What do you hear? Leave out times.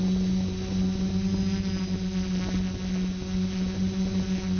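DJI F450 quadcopter's four brushless motors and propellers in flight, heard close up from a camera mounted on the airframe.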